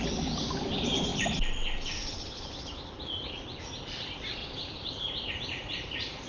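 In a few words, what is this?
stream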